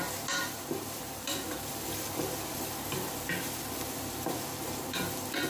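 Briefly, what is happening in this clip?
Chopped tomato, garlic and onion sizzling in oil in a pot, stirred with a wooden spatula that knocks and scrapes against the pot many times.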